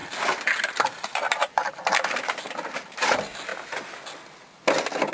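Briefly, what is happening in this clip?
Snow crunching and rustling in irregular bursts, as someone moves through deep snow, with pauses and a few sharp clicks.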